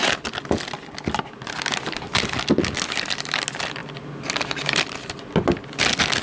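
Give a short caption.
Black foil blind bag crinkling and rustling in the hands as it is handled and opened, in an irregular run of crackles.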